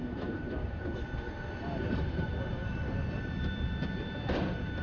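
Steady drone of aircraft ground machinery on the airport apron: a low rumble with steady high whining tones, and voices faintly under it. About four and a half seconds in, a single sharp clank from feet on the metal airstair.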